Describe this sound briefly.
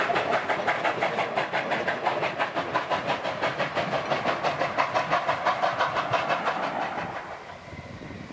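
4-8-2 steam locomotive hauling a passenger train past close by: a fast, even chuffing beat with the coaches' wheels running on the rails.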